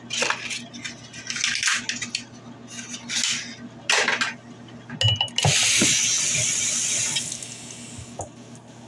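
Rustling and clicking of a toothbrush and toothpaste tube being handled, then a bathroom sink tap running for about two seconds before it fades off.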